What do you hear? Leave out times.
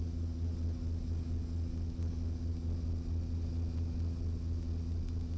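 Cabin noise of a de Havilland Canada DHC-6 Twin Otter on approach: its two PT6A turboprop engines and propellers giving a loud, steady drone with a deep hum and a faint high whine above it.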